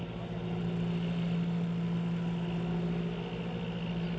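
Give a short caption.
Engine running steadily nearby, a low, even hum that holds throughout.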